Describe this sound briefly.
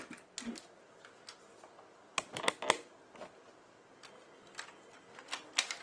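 Lego plastic parts clicking and snapping by hand as the extended magazine of a Lego bolt-action rifle is loaded, in an irregular clatter of small clicks with a few louder snaps.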